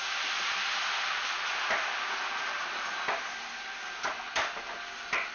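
Butcher's blade chopping through chicken: a loud chop at the start, then about five more sharp chops at uneven intervals, over a steady hiss.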